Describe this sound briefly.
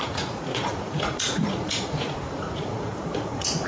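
A macaque eating fried fish and rice.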